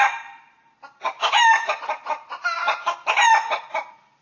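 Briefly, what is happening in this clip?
Chicken cackling: rapid runs of short clucks, each building to louder, drawn-out squawks, in three bouts with short pauses between.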